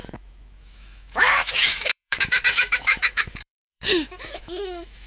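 A small child laughing: a loud burst, then a rapid string of short ha-ha pulses, about eight a second, followed near the end by a few shorter vocal sounds that rise and fall in pitch.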